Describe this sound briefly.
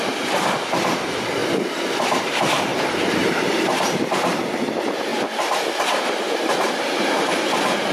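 Container freight train passing close by at a level crossing: a steady rumble of wagons with a continuous run of wheel clacks over the rail joints.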